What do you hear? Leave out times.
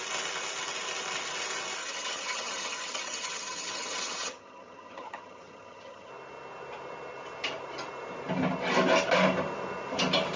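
MIG welder running .035 wire on steel plate: two stretches of steady arc hiss and crackle.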